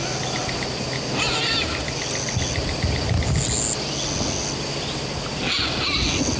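Birds chirping in short high calls over a steady high drone, with a few soft low thumps near the middle.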